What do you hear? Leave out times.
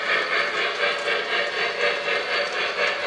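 Model 2-8-2 steam locomotive's sound system chuffing in a steady, quick rhythm as the locomotive runs with its freight train.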